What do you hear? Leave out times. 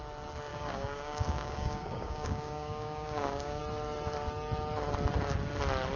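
Electric string trimmer running with a steady whine, the pitch sagging briefly several times as the line bites into grass along the path edge.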